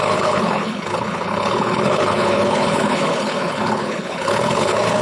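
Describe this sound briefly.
JCB 3DX backhoe loader's diesel engine running under working load while it digs and lifts soil.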